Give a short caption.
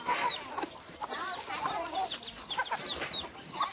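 Domestic chickens clucking close by.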